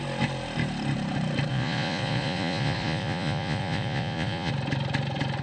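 Yamaha RX135 two-stroke single-cylinder motorcycle engine running through its original catalytic silencer, settling into a steady idle after the first second or so.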